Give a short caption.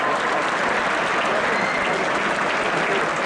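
Arena crowd applauding, a steady, dense clapping din that does not let up.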